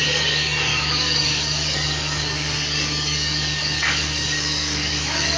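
Steady machine hum of a welding workshop, with one sharp knock about three and a half seconds in as a steel piece is handled.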